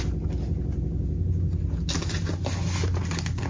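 Paper dollar bills rustling and crinkling as a stack of cash is handled and squared up, over the steady low hum of a washing machine running on the other side of a wall.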